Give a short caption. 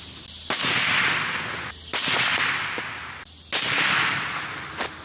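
Suppressed .308 Winchester bolt-action rifle (Ruger American with a SilencerCo Hybrid 46 suppressor) fired at ballistics gel.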